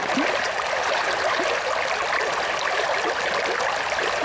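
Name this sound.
stream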